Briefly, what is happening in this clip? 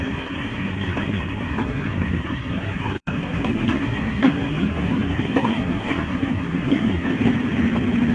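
Passenger train rolling out along the rails, with a steady low rumble and scattered wheel clicks that grow louder as it gathers speed.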